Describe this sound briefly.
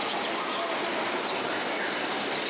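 Steady outdoor background noise with a few faint, short bird chirps scattered through it.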